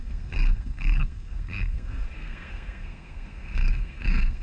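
Duck call blown in short raspy notes, three in quick succession and then two more near the end, calling to passing ducks. Wind rumbles on the microphone underneath.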